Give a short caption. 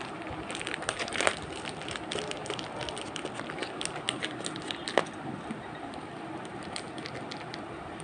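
Plastic biscuit wrapper crinkling and rustling as a pet parrot bites and tugs at it with its beak, with irregular sharp crackles and clicks throughout.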